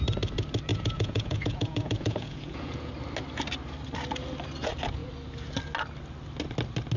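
Rapid, even clicking, about six a second, of epoxy being mixed with colloidal silica filler in a plastic cup, pausing in the middle for a few single knocks before starting again. A steady low hum runs underneath.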